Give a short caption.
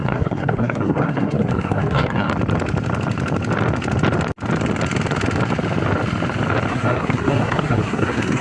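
Kubota ZT155 two-wheel tractor's single-cylinder diesel engine running steadily under load while it hauls a trailer of rice sacks through deep mud.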